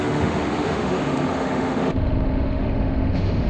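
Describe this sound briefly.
Square-motor ceiling fan spinning fast: a steady whoosh of air from the blades with motor hum.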